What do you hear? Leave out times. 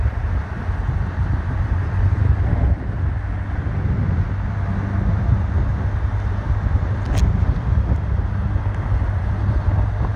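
Motor scooter engine running at a steady cruising speed, with wind and road noise rushing over the microphone.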